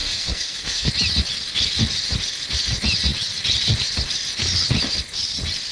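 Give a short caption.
Hexapod robot walking: a steady high whir from its servos.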